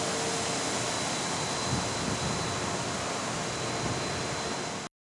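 Rooftop air-conditioning condenser fans running, a steady rushing of air with a faint high whine; the sound cuts off abruptly near the end.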